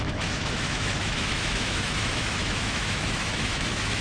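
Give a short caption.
Royal Enfield Classic 350's single-cylinder engine running steadily at highway speed, largely buried under loud, constant wind rush on the microphone.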